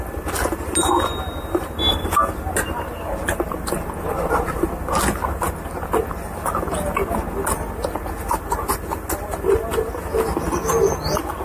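Close-miked eating sounds: chewing and lip-smacking with irregular wet clicks, along with fingers picking up rice and curry from a plastic sheet.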